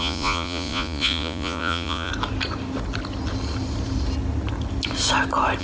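Close-miked chewing of pineapple chunks: soft wet mouth sounds with a few sharp clicks, and a busier, louder spell of chewing about four and a half seconds in.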